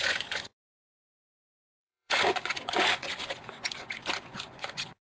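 Foil wrapper of a trading-card pack crinkling as hands tear it open and handle it, in two spells with a gap of complete silence of about a second and a half between them.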